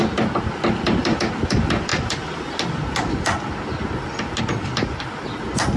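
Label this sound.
hammer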